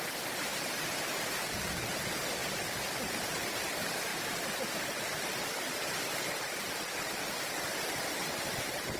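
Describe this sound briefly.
Heavy tropical rainstorm: torrential rain and strong wind blowing into an open-sided shelter as a steady loud rush, with gusts rumbling low every so often.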